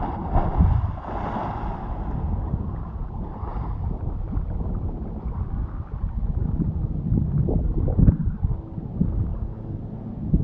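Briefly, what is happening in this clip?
A person jumping feet-first into lagoon water from a pontoon.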